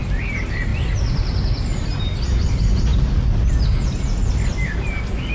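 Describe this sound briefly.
Steady low rumbling background noise, with scattered short high chirps and a few quick high trills.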